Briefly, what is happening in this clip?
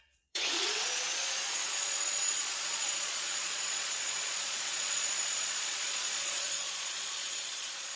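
Corded electric angle grinder switched on, spinning up at once to a steady whine as its disc cuts a notch in a metal ECU housing.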